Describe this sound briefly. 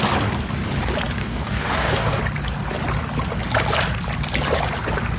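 A steady low motor hum with faint water sounds and a few small scattered ticks.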